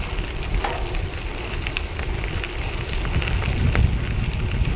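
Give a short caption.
Gravel bike tyres rolling over a gravel road: a steady crunching rumble with scattered clicks of small stones, and wind noise on the microphone.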